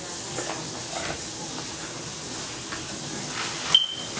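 Steady hiss, with a sharp click about four seconds in.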